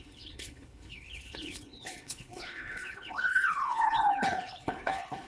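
Small birds chirping over and over, and a chicken giving one long drawn-out call about three seconds in that rises, then falls in pitch and holds. A few sharp crackles of dry sticks being handled come near the end.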